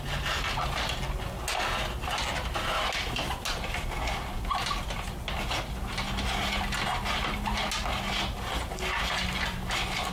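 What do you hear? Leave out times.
Irregular clicks, taps and knocks of hands handling a wiring harness and tools, over a low steady hum.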